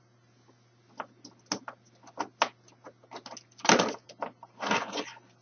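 Hard plastic clicking and knocking from action figures being handled against a plastic storage tote: a run of small clicks, with two louder knocks about four and five seconds in.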